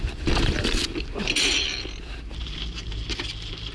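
Bicycle rattling and its tyres skidding over snow-covered paving stones as the rider spins the bike: sharp knocks at the start and a burst of scraping in the first two seconds, then quieter rolling with a few light clicks.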